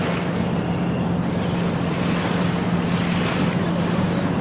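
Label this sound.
lake waves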